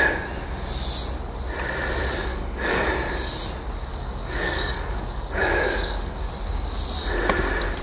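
Footsteps crunching on a gravel trail at a steady walking pace, about one step a second.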